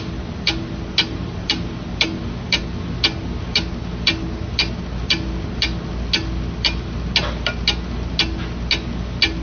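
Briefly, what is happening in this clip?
Steady mechanical ticking.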